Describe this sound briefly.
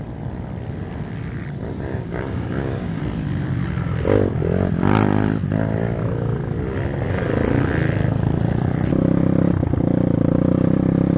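Pit bike's single-cylinder engine running under the rider on a dirt track.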